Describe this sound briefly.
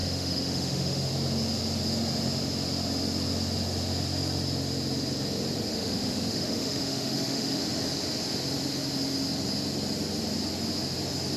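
Decanter centrifuge in a mobile container unit running steadily: a continuous machine hum with a constant high whine on top.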